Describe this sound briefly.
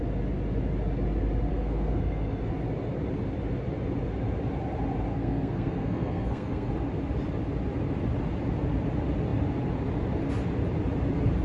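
Incheon Subway Line 1 train heard from inside the car as it gathers speed.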